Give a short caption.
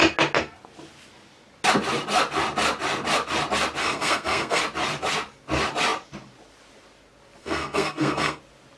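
A wooden mallet taps a chisel into maple in two quick runs of blows.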